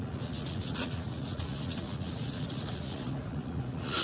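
Cotton pad rubbing over a metal nail stamping plate to wipe it clean, a fast run of light scrubbing strokes that stops shortly before the end.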